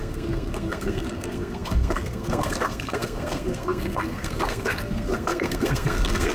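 Koi splashing and slurping at the water's surface as they crowd in to be fed: a quick, irregular run of small wet splashes and sucking sounds.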